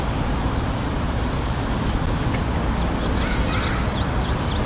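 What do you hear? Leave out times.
Steady low outdoor rumble of open-air park ambience.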